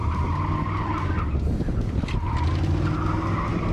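Supercharged 5.4-litre V8 of a Ford F100 built on an F-150 Lightning chassis, running hard under load through autocross turns, with the tyres squealing in long, wavering squeals as the truck corners.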